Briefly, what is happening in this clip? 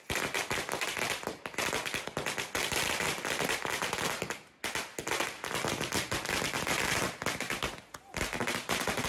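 A long string of firecrackers (a ladi) going off in a rapid, continuous run of small bangs.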